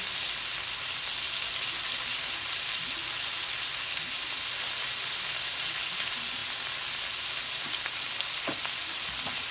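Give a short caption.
Asparagus sizzling in oil in a wok, a steady frying hiss.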